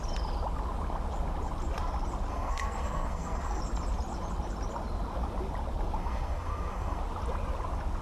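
Steady outdoor background of a flowing creek, with two light sharp clicks about one and a half and two and a half seconds in and faint high chirps around the middle.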